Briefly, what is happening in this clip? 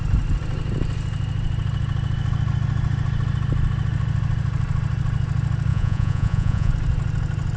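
Indian Challenger motorcycle's V-twin engine running steadily at low road speed, with no marked revving or gear changes.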